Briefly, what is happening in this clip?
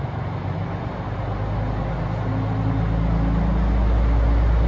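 KiHa 120 single-car diesel railcar moving past close by.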